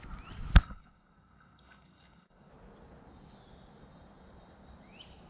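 A sharp thump a little under a second in, amid a few lighter knocks and clicks. After that there is faint steady outdoor background with a few short, high, rising chirps.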